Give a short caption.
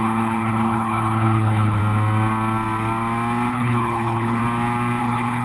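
Electric motor and propeller of an FPVRaptor model plane, recorded by the onboard camera, whining at a pitch that rises and falls with the throttle.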